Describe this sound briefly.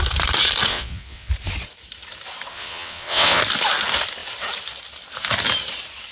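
Ears of sweet corn being snapped off their stalks by hand, with the corn leaves and husks rustling and tearing.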